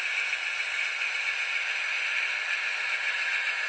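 N-scale model diesel locomotive running along the track, a steady even hiss-like running noise of its motor and wheels on the rails.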